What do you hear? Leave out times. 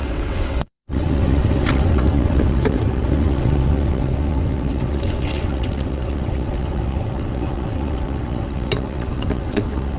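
Steady low mechanical drone of a boat's onboard machinery, with light clinks and knocks of things being handled in a small refrigerator.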